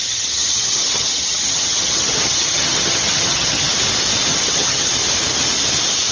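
Loud, steady hiss of steam blowing out low at the front of a 5 ft gauge Finnish Railways Pacific steam locomotive, from its open cylinder drain cocks. There are no exhaust beats.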